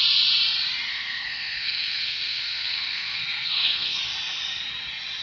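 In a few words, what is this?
hiss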